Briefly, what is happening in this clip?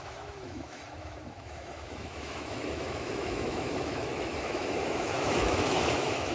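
Gentle surf washing onto a sandy shore.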